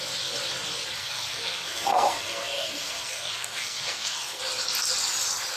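Bathua puri deep-frying in hot oil: a steady sizzle, with one brief louder sound about one and a half seconds in.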